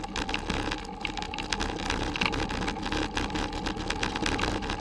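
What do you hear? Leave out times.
A bicycle rattling and rumbling over a bumpy dirt forest track, heard through the bike-mounted camera, with a steady hum underneath.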